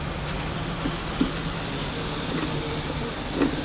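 Steady low rumble of a moving motor vehicle: engine drone and travel noise, with a few light knocks.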